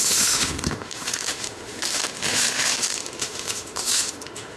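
Plastic pouch crinkling as it is handled and opened, in several irregular bursts, the loudest in the first second.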